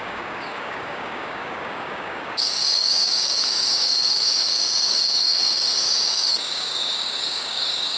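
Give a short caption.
Steady high-pitched insect chorus over a background hiss.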